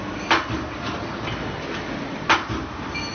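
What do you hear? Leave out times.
Hydraulic angle-steel punching and cutting machine at work: a steady hum from the machine.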